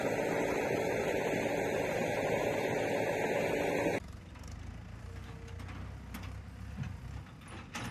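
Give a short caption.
A John Deere tractor's diesel engine running loud and steady.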